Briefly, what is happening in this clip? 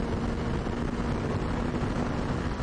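Yamaha FZ1's inline-four engine accelerating hard to motorway speed, near 180 km/h, with its pitch rising under heavy wind noise on the microphone.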